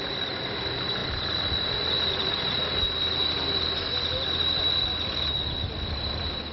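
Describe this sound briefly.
A solar-powered electric city bus running in street traffic.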